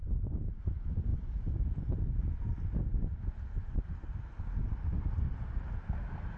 onodaga creek, the warehouse, syracuse
tdms11green, onondaga creek